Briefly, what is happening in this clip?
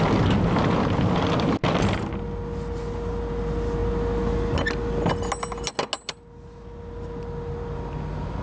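The 3.0 L four-cylinder diesel of a 2011 Isuzu NPR box truck idling steadily.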